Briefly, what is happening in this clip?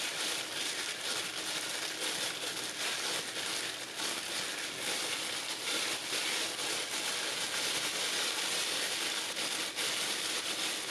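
Thin disposable plastic gloves crinkling and rustling without pause as the gloved hands fold and press soft dough around a ball of filling.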